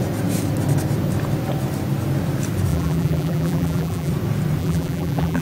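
Felt-tip marker scratching faintly across paper as words are written, over a faint low hum.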